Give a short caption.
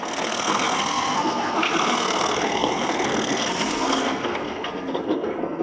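Engine of a small manure loader running steadily as it clears dung in a cow barn.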